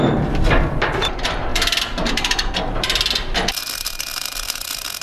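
Steel frame fabrication: irregular clanks and knocks of steel with stretches of fast crackling. About three and a half seconds in it gives way to the steady hiss and crackle of a MIG welding arc.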